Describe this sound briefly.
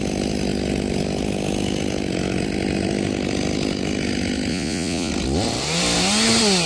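Stihl MS 500i fuel-injected two-stroke chainsaw cutting through a log under load, its engine pitch dipping as the chain bites.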